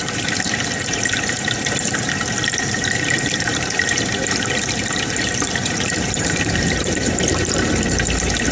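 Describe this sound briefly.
Aquarium water trickling and bubbling steadily, with a dense patter of small drips and splashes.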